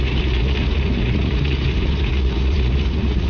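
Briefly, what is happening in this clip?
Studded bike tyre rolling over rough lake ice, a steady rolling noise, with wind buffeting the microphone.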